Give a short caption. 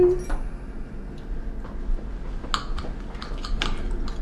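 Knife and fork clinking and scraping on china plates at a dinner table, a scattered run of light clinks.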